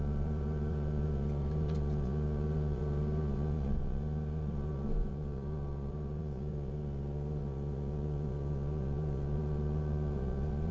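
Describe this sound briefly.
Heavy land-clearing machine's engine running steadily, its tones stepping slightly in pitch a few times, with a few brief knocks over it.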